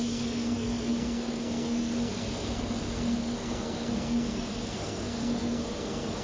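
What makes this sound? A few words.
spray gun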